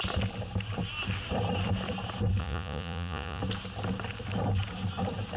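Ball hockey play: scattered short knocks and clacks of sticks and ball on the sport court, over a steady low rumble.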